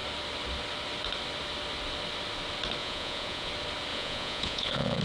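Computer mouse clicks over quiet room tone: a few faint single clicks about a second and a half apart, one of them doubled, as points of a curve are picked one by one. A brief soft, low sound comes near the end.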